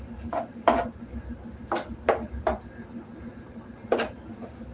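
Seasoning paste being rubbed by hand onto a whole raw fish lying on parchment paper: about six short crinkling, wet rubbing sounds, the loudest about a second in.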